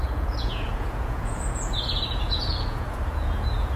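A few short songbird chirps, a falling call about half a second in and a cluster of higher chirps around two seconds, over a steady low rumble.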